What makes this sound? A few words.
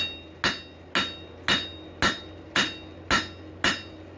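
hammer on anvil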